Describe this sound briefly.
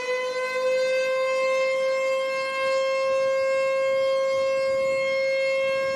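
Federal Signal Thunderbolt 1000 single-tone siren sounding a short alert.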